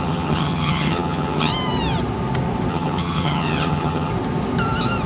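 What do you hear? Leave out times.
Newborn kittens mewing faintly while they nurse.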